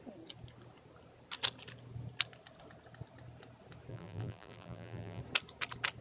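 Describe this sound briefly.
Bernese mountain dog puppies play-fighting on grass: faint, scattered light clicks and scuffles.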